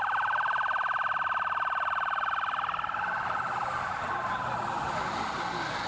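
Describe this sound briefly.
Police escort sirens.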